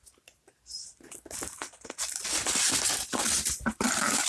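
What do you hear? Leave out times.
Mail packaging being opened by hand: a paper sheet rustling and a padded mailer tearing and crinkling in several bursts with short pauses between them.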